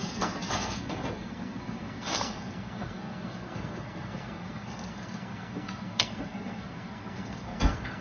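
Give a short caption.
Kitchen clatter: scattered clinks and knocks of dishes and utensils, with a few sharper knocks, over a steady low hum.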